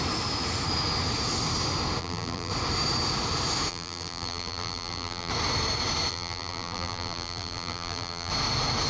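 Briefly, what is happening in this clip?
Mitsubishi T-2 jet trainers' twin turbofan engines idling while parked, a steady high turbine whine made of several tones over a low rumble.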